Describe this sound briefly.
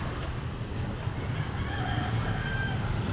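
Old ZIL truck's engine idling, a steady low rumble.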